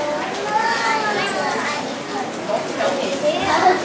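Children's voices talking over one another, the chatter going on throughout.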